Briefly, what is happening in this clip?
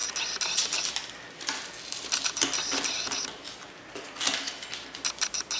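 Light clicks and scratchy rustles of small metal parts and old wires being handled as the E-unit reversing unit is worked loose from the frame of a Lionel #8E toy-train motor.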